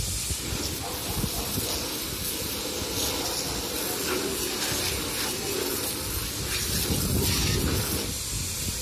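High-pressure washer spraying water in a steady hiss.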